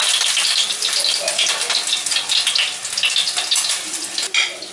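Oil sizzling and crackling steadily in a tawa where masala-coated seer fish (vanjaram) steaks are shallow-frying, with small spits and pops throughout; the sizzle drops away suddenly near the end.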